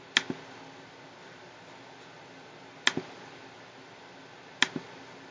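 Three pairs of short, sharp clicks, each pair a quick double click, about two seconds apart, over faint room noise.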